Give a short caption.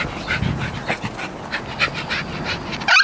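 Yorkshire terrier barking in excited, high yaps.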